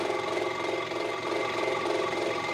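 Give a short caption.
Central Machinery 16-inch scroll saw running.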